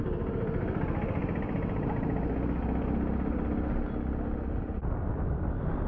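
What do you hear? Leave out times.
Steady riding noise from a Yamaha Ray ZR 125 scooter on the move: a dense low rumble of road and wind, with no clear engine note standing out.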